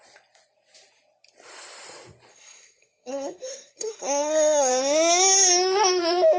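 Toddler babbling in a long, drawn-out voice that wavers up and down in pitch, starting about three seconds in after a few soft sounds.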